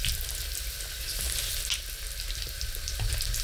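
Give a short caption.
Pork ribs simmering in soy sauce liquid in a wok, a soft steady sizzle and bubbling, with a spatula stirring them.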